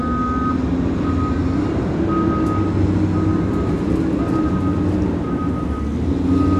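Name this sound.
reversing alarm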